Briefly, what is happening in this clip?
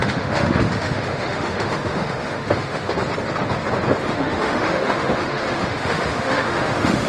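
Strong wind of an arriving dust storm buffeting the microphone.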